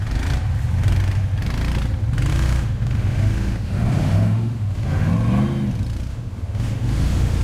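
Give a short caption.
Off-road rock-crawler buggy engine running at low revs as the buggy crawls over rough ground, with short blips of throttle.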